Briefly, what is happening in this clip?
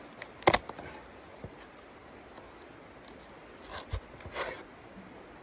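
Cardboard being torn by hand.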